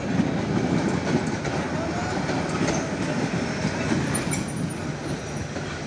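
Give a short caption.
Passenger train coaches rolling past on the track, with a steady rumble and wheels clattering over the rail joints.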